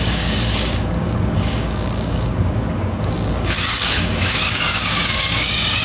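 A corded Ryobi drill turning the PPI injector bore kit's bit in a BMW N54 cylinder head, cutting out an ovaled injector bore so an insert can be fitted. It runs lighter at first, then gets louder about three and a half seconds in, with a wavering high whine as the bit bites into the metal.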